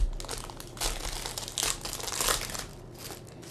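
Crinkling and rustling as a just-opened Panini Prizm basketball card pack, its foil wrapper and cards, is handled, in irregular bursts.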